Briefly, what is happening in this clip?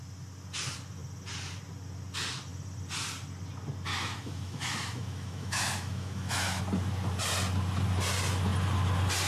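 JNR C11 tank steam locomotive working a train.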